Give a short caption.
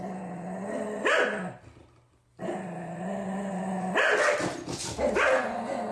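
Dogs play-growling through a game of tug-of-war over a rope toy.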